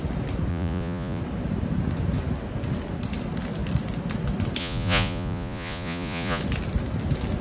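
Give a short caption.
Small packaging pouch crinkling and crackling as it is handled and torn open by hand.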